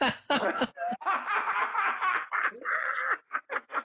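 Several men laughing together, with bits of laughing speech mixed in; near the end the laughter breaks into quick short bursts.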